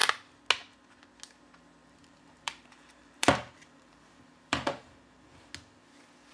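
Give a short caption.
Irregular light clicks and taps of a Samsung Galaxy A22's back cover and frame being handled and pulled apart: about eight short sharp clicks.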